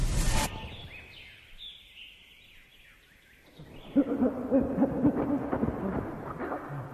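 A low rumbling whoosh that stops abruptly about half a second in, then small birds chirping with short falling notes. About three and a half seconds in, a lower pitched, hooting call comes in and runs for a few seconds, with crunching in the snow.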